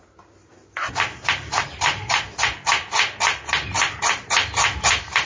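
Kitchen knife slicing an onion on a wooden cutting board. Starting about half a second in, the knife clicks against the board in an even rhythm of about four strokes a second.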